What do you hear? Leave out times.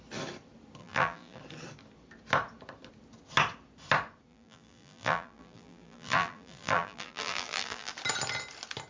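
Kitchen food-prep handling: peeled garlic cloves and utensils knocking on a wooden cutting board.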